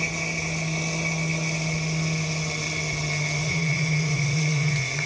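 A man's vocal impression of a propeller airplane's engine, amplified through a microphone: a steady, unbroken droning hum that steps down slightly in pitch about five seconds in.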